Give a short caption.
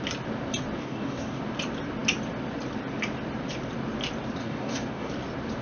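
Chewing pizza and fried chicken, with scattered small wet mouth clicks over a steady low background hum.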